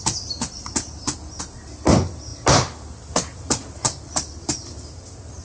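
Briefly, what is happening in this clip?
Coconut husk being beaten on a wooden chopping block to loosen the coir fibres.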